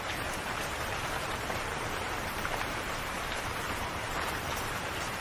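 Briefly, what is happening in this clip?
Steady rain: an even hiss with scattered drop ticks.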